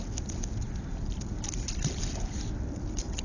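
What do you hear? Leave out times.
Canada geese feeding among shoreline rocks: scattered sharp clicks and taps.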